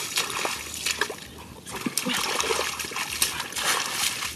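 Shallow muddy floodwater splashing and trickling in irregular bursts as wading legs and hands move through it, louder from about two seconds in.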